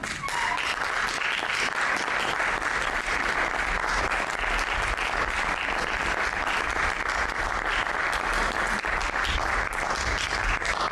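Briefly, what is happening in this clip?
Theatre audience applauding at the close of a scene as the curtain comes down.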